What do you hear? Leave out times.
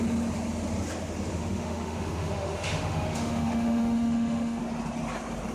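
BMW sedan's engine running steadily during a hydrogen carbon-cleaning treatment, with gas from the cleaning machine fed into its intake; a steady low hum sits over the running engine.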